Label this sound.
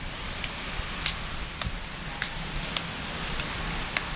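footsteps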